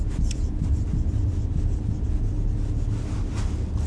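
Marker pen writing on a whiteboard: faint rubbing strokes of the felt tip with a few short high squeaks.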